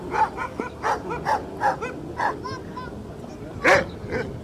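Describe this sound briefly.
Puppies yipping in play-fighting.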